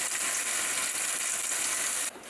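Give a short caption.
Wooden chopsticks beating eggs in a stainless steel cup, a rapid clatter of many quick clicks against the metal.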